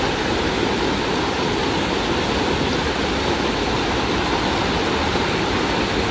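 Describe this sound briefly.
Shallow rocky river running over small rapids: a steady rush of water.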